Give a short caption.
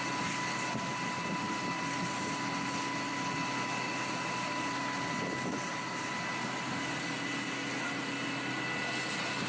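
Fire engine running steadily with a constant whine while pumping water to an aerial ladder's stream.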